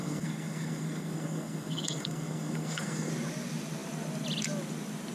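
Riverside ambience with a steady low hum and a few short, high, squeaky bird chirps. Two sharp clicks stand out, about two and four and a half seconds in.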